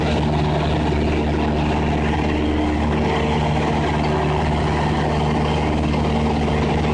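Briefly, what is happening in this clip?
Cessna 172's piston engine and propeller droning steadily in flight, heard from inside the cabin: a loud, even hum of several steady tones over a rushing noise.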